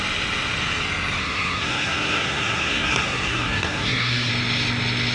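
Jeweller's gas torch hissing steadily as its flame heats a silver ring assembly for hard soldering, with a low hum beneath. Two light clicks of metal on metal come in the middle, and the hiss grows a little louder just after them.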